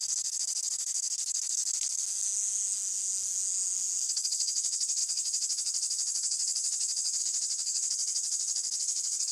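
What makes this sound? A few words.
cicada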